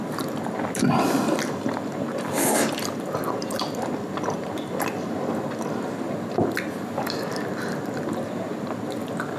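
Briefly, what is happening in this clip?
Wet, squishy chewing of an oversized mouthful of soft rumali roti soaked in dal makhni, close to the microphone.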